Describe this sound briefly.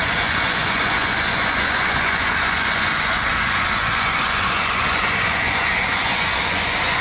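Steam hissing steadily from the LNER A4 Pacific steam locomotive Sir Nigel Gresley, with no chuffing beat.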